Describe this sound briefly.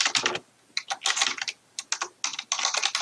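Fast typing on a computer keyboard.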